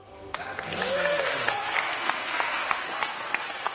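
Audience applauding, with a few cheering calls, starting suddenly out of silence.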